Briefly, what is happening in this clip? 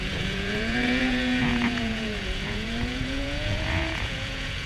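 Motorcycle engines: a steady idling rumble.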